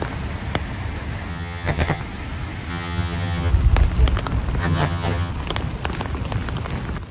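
Rain falling outdoors: an even hiss with scattered drops ticking close to the microphone. About halfway through, the sound steps up, with a low rumble and more frequent drop ticks.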